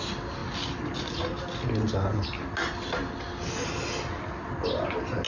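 Metal forks and spoons scraping and clinking against ceramic plates, with two sharp clinks, one about two and a half seconds in and one near the end.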